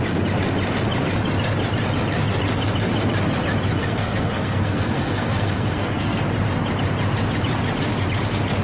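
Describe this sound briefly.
Battery-powered flapping-wing ornithopter in flight.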